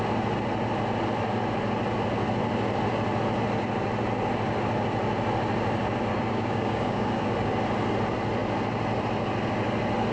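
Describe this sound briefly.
Single-engine light aircraft's piston engine and propeller droning steadily in cruise, heard from inside the cockpit.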